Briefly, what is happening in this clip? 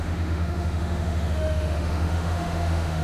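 Diesel engine of a heavily loaded tronton truck running steadily, with a thin whine above it that wavers slightly in pitch.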